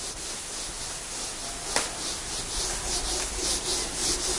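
Whiteboard eraser wiping marker off a whiteboard: quick back-and-forth rubbing strokes, about four a second, growing louder after about two seconds, with one sharp tap about two seconds in.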